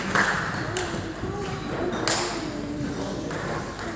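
Table tennis balls clicking sharply and irregularly off bats and tables, a handful of separate hits, with voices talking in a large hall.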